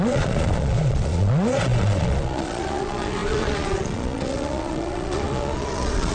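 Porsche Carrera GT's 5.7-litre V10 engine revved sharply twice, the pitch shooting up and falling back each time. From about the middle on, the note climbs more slowly and for longer as the car accelerates.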